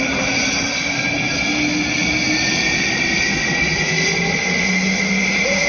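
Dassault Rafale fighter jet starting up: a loud, steady turbine whine, its tones slowly rising in pitch, with one tone stepping up about five and a half seconds in as the engine spools up.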